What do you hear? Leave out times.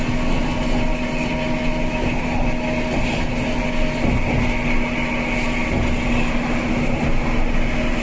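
Steady cabin drone of a luxury coach bus cruising at highway speed: engine hum mixed with tyre and road rumble.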